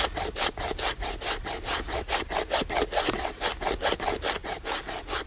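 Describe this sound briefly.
A hand saw cutting through wood with quick, even back-and-forth strokes.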